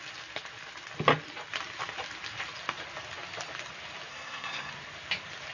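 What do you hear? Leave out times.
Sliced onions, chillies and tomato sizzling in oil in a wok: a steady crackle with scattered small pops.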